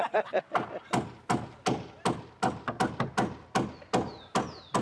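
Hammering on a wooden boat hull's planking: sharp blows repeating about three times a second.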